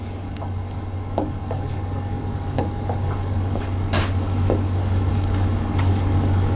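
Stylus writing on an interactive whiteboard screen: a scatter of light taps and short scratches as strokes are drawn, over a steady low hum.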